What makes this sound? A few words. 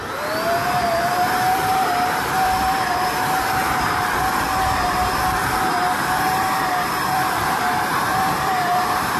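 paint sprayer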